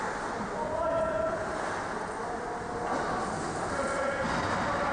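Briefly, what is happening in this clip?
Indoor ice hockey rink during play: unintelligible voices of players and spectators echoing in the hall, with scattered knocks and scrapes from sticks, puck and skates.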